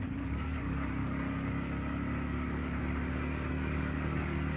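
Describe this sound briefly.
Mototaxi (three-wheeled motorcycle taxi) engine running under way, heard from inside the canvas-sided passenger cabin.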